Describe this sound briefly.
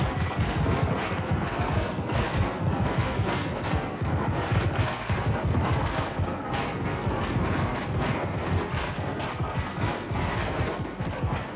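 Dense, continuous gunfire.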